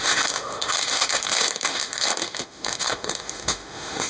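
Foil wrapper of a Pokémon TCG booster pack crinkling as it is handled and torn open by hand: a run of irregular crackles, thinning out near the end.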